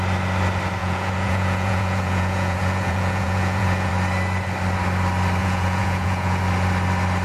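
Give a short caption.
Cummins 8.3-litre straight-six diesel of a digger derrick truck running steadily while the hydraulic boom is worked.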